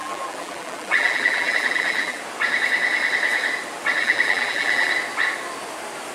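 Taipei Metro door-closing warning: three pulsing, high buzzer tones of a little over a second each, then a short final blip, over steady station hum. It signals that the doors are about to close.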